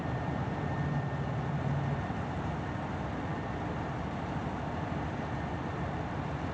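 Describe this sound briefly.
Diesel railcars idling: the engines of a KiHa 189 limited-express set and KiHa 47 local railcars running in a steady drone.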